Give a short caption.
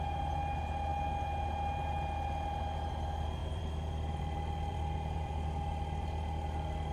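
Aeroprakt A22 light aircraft's engine and propeller heard from inside the cockpit, running steadily at low power.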